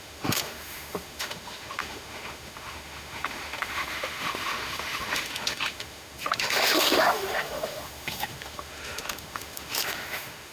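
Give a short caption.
Water lapping and trickling around a small wooden boat on a river, with scattered sharp knocks against the hull.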